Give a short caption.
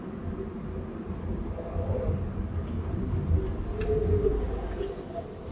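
Road and tyre noise heard from inside a car.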